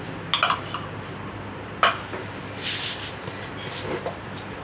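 Metal spoon clinking a few times against a stainless-steel kadhai while desi ghee is scooped into the oil, with short sharp clinks over a steady low hiss.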